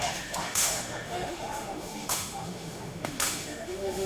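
Sepak takraw ball struck by players' feet in a rally: four sharp smacks, one about a second in, one past two seconds and a quick double near the end. Faint crowd chatter runs underneath.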